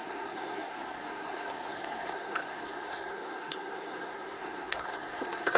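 Hands tearing and laying soft slices of smoked salmon onto a salad, with squishy handling noises and clusters of crinkles and sharp clicks as the packaging is handled, over a steady low background hum.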